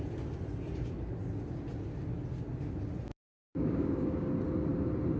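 A steady low rumble, broken by a brief cut. After the cut, a louder airliner cabin drone begins, with a steady hum above it.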